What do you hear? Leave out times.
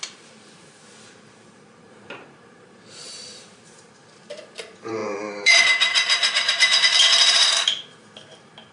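Ceramic mug, spoon and a small jar being handled on a kitchen counter: scattered clicks and knocks.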